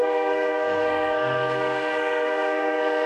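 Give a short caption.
Train horn blowing: a short blast.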